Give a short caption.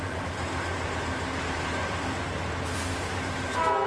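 Diesel freight locomotive's multi-chime air horn sounding a series of blasts: a long one, another long one, a short one, a long one and a final short one. This is close to the long-long-short-long grade-crossing signal. A steady low diesel engine rumble continues underneath as the coal train crosses the truss bridge.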